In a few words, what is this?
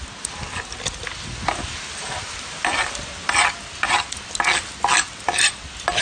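spoon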